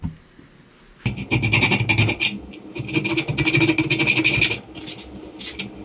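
Metal being scraped on a soldered copper-and-brass ring to clean off excess solder: a small click, then two long scraping runs and a few shorter strokes near the end.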